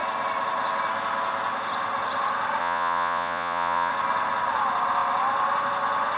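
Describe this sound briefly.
Hydraulic pump of a 1/14-scale CAT 330F RC excavator whining steadily as the boom and bucket work. Its pitch sags and bends briefly a few times as the hydraulics take load.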